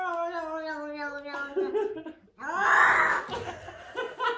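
Cat in a defensive arched-back stance yowling with one long, drawn-out, slightly falling moan, then hissing loudly about three seconds in. Laughter follows near the end.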